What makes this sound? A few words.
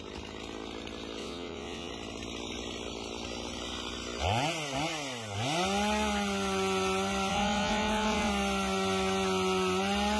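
chainsaw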